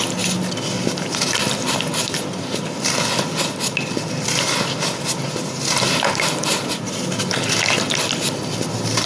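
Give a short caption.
Soft grey charcoal block crumbled by hand over a plastic tub of water: irregular gritty crunching with a few sharper cracks as pieces break off, and crumbs and powder falling into the water.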